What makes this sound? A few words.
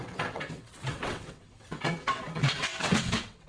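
wooden boards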